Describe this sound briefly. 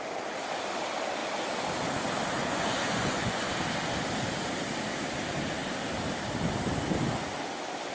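Ocean surf: waves breaking and washing up a sandy beach in a continuous wash that swells and eases, with wind buffeting the microphone at times.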